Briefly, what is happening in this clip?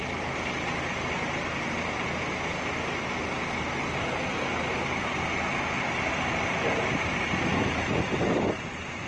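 Diesel engine of a tour bus idling steadily, with a steady high whine over the hum.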